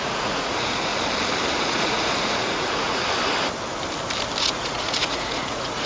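Breath blown steadily into a bundle of dry wood shavings holding a smouldering amadou ember, to coax it into flame; the long blow stops about three and a half seconds in, a few light crackles follow, and a second, shorter blow comes near the end.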